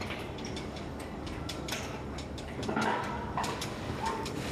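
Irregular metallic clicks and clinks of hand tools working on the bolts of a Daewoo Matiz's front engine mount. Two short high whines break in, the louder one about three seconds in.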